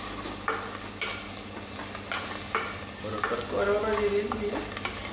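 Chopped vegetables sizzling in an open pressure cooker as they are sautéed to cook off their rawness, with a metal spoon stirring and knocking against the sides of the pot in irregular clicks and scrapes.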